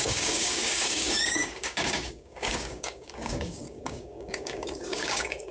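Kitchen tap running water into a plastic bag for about two seconds, then shut off with a short squeak. After that come faint knocks and handling noises.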